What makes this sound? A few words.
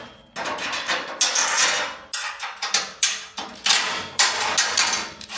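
impact driver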